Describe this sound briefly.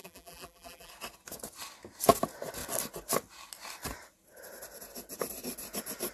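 Pencil scratching on paper.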